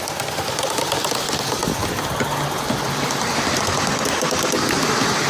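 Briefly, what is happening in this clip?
1/32 scale live-steam model of an NSWGR 38-class locomotive running with a goods train: a steady rush of running noise with rapid fine clicking of wheels on the track.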